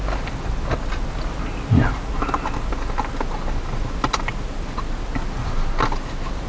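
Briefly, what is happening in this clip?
Thin precut wooden kit sheet being handled.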